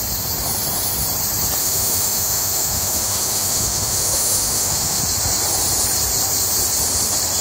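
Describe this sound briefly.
Steady high-pitched chorus of insects such as crickets, unbroken throughout, over a faint low rush.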